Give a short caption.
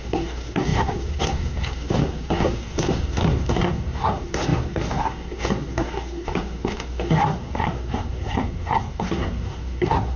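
Wooden spoon stirring manioc flour into fried sausage and onion in a metal pan to make farofa, with repeated scrapes and knocks against the pan over a light sizzle of frying.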